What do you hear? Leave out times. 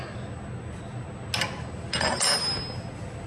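Steel spanner clinking on the nut and threaded stud of a hold-down clamp as it is tightened to fix a wooden workpiece to a CNC router bed. Sharp metallic clicks come in several short clusters.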